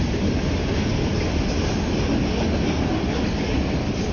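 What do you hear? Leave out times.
Freight cars of a Union Pacific manifest train rolling past, a steady, loud sound of steel wheels on rail.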